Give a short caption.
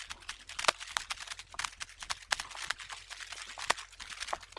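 Irregular small clicks and knocks from a handheld phablet being handled and carried on the move.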